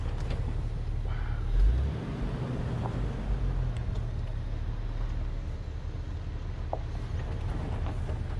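Jeep engine running steadily at crawling speed on a rough dirt trail, a low rumble with scattered light clicks and knocks. One heavy low thump about one and a half seconds in.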